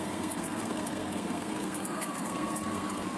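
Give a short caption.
Cessna 172S's four-cylinder Lycoming engine and propeller running at low power, a steady hum heard from inside the cockpit, with frequent small clicks and rattles as the aircraft rolls out on the runway after landing.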